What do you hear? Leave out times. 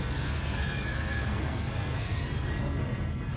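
Several Alco diesel locomotives with 251-series engines working hard upgrade, giving a heavy, steady low rumble.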